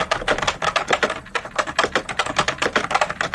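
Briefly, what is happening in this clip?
Fast touch-typing on a 1991 Chicony 5182 keyboard with clicky MX-compatible Futaba switches in a plate mount and thin ABS keycaps.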